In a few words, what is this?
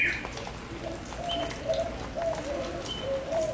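bird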